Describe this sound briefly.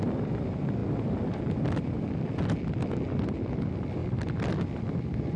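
Wind rushing and buffeting over the microphone of a motorcycle cruising at highway speed, with frequent crackling pops, over a steady low rumble of engine and road noise.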